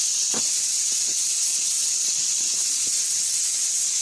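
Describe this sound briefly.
Pressure cooker whistle blowing off steam.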